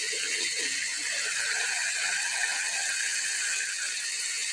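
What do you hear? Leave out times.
Whole chicken deep-frying in hot oil in a pot, sizzling steadily.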